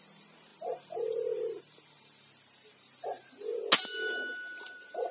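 Green imperial pigeons cooing: a deep phrase of a few short notes leading into a longer held coo, repeated about four times. About two-thirds of the way through comes the single sharp crack of an air rifle shot, followed by a thin ringing tone for about a second.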